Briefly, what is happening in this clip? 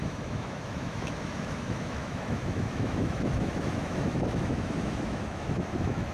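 Surf breaking and washing over a rocky shore, a steady rushing noise, with wind buffeting the microphone.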